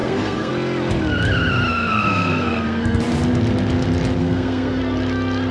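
Revving car engine and tire squeal sound for a toy remote-control car. The engine sound rises and falls in pitch, a tire squeal runs from about a second and a half to nearly two and a half seconds in, and then the engine holds a steady note.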